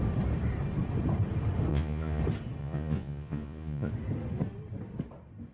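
Passenger train running on the track: a steady rumble of the coaches with many sharp wheel clacks over rail joints. The sound grows quieter over the last few seconds and has nearly died away by the end.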